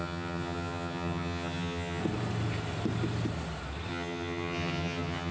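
Jeep 4x4's engine running steadily at low revs as it crawls over boulders, with a few sharp clicks about one and a half to three seconds in.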